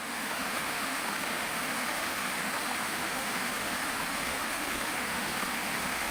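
Small stream running and splashing over rocks, a steady rush of water.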